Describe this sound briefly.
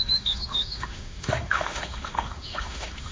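A baby macaque squeaking in short, high-pitched cries while being washed.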